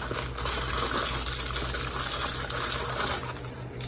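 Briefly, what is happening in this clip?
Plastic bubble-wrap bag crinkling and crackling as it is handled and opened to take out a fishing reel.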